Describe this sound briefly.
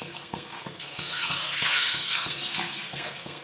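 A yogurt and cashew paste gravy sizzling and bubbling in hot oil in a frying pan.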